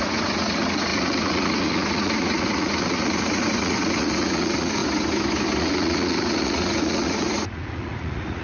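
Engine idling steadily with a constant low hum, close by. It cuts off abruptly about a second before the end, leaving only wind noise on the microphone.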